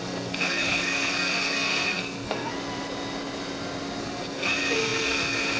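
Electric motor drive of a Ken's Power Caster rod-and-reel unit running in two separate runs of about two seconds each, each a steady whine, as the sip-and-puff controls pump the rod back and forth and wind the reel. A steady low hum runs underneath.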